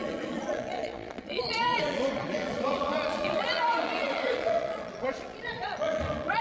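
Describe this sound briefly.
Basketball bouncing on a hardwood gym floor, with short high squeaks of sneakers, under shouting and voices echoing in the gym.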